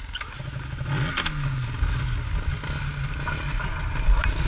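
Snowmobile engine running at low revs, its low hum wavering slightly in pitch as the sled creeps forward through powder. Two sharp clicks, one about one and a half seconds in and a louder one near the end.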